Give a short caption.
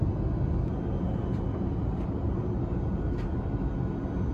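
Steady cabin noise inside an Airbus A380 airliner: a constant rumble of engines and rushing air, with a few faint clicks.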